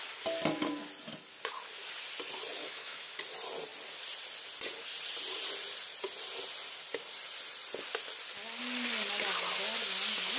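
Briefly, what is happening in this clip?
Vegetable stems and meat stir-frying in a wok: steady sizzling with the clicks and scrapes of a spatula against the pan.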